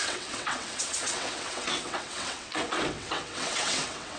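The steel chain of a bench-mounted chain vise rattling and clinking as it is wrapped around a plastic pipe and hooked into the vise jaw: an irregular string of short clinks and knocks.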